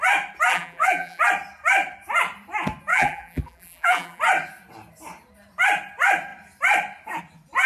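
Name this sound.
dog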